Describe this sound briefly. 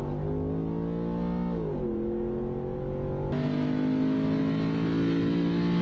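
Ford Ranger pickup's engine at full throttle on a quarter-mile drag pass, heard inside the cab: the revs climb and drop sharply several times as the automatic transmission upshifts.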